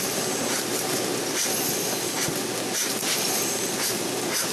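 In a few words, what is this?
pen on paper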